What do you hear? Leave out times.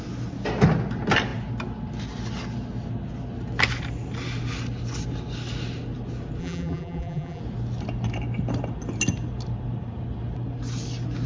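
Leatherworking hand tools and leather being handled on a workbench. A few sharp clicks and knocks come as tools are picked up and set down, with rustling and scratching as paper templates are laid on the leather and traced around with a blade. A steady low hum lies under it all.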